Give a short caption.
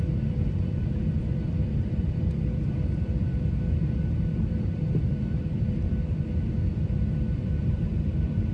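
Jet airliner cabin noise heard from a window seat.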